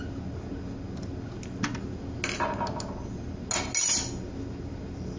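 Small metal parts clinking: a few light clicks, a ringing clink about two seconds in, then a loud metallic clatter about three and a half seconds in. The sound comes as the motor's sheet-metal junction-box cover is taken off and handled.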